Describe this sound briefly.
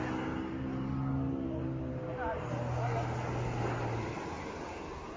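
Motorboat engines running just offshore.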